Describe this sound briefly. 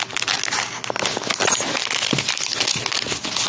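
Foil blind-bag packet crinkling and tearing in irregular bursts as it is torn open and handled.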